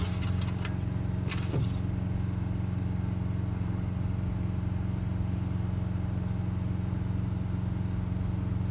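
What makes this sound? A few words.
oil jug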